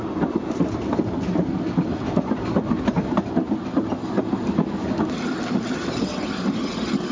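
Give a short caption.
Narrow-gauge train carriages running along the track behind the Garratt K1 steam locomotive: a steady rumble with the clatter of wheels over rail joints.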